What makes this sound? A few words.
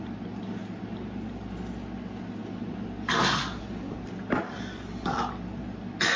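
cough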